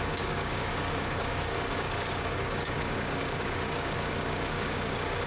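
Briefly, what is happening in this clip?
Valtra 8150's 6.6-litre six-cylinder diesel engine running steadily, heard from inside the tractor cab.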